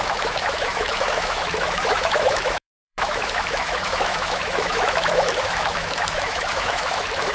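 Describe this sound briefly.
Water from a fountain jet falling back and splashing steadily into its pool, a continuous even splashing.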